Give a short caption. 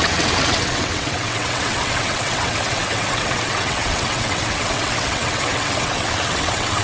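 Water from a small rock waterfall splashing and trickling steadily into a garden koi pond.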